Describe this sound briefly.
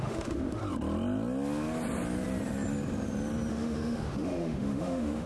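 Dirt bike engine running under way, its pitch rising and falling as the rider works the throttle.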